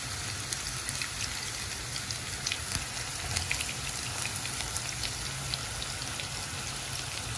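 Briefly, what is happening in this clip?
Sliced red onions frying in hot cooking oil in a non-stick wok.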